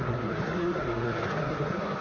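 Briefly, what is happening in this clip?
Steady engine and road noise heard from inside a moving city bus, with a few faint rattles and clicks.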